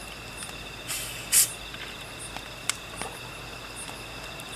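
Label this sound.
crickets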